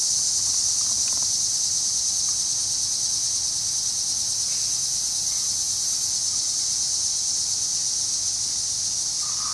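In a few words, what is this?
insects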